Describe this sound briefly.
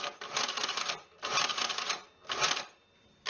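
Hamann Automat V electro-mechanical calculator working through a division by hand as repeated subtraction: short bursts of motor whirr and gear clatter, one per turn of the mechanism, with single clicks between them.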